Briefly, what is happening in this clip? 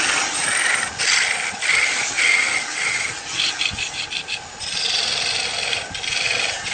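Wood being cut on a lathe by a turning tool: a continuous scraping with many short, irregular catches.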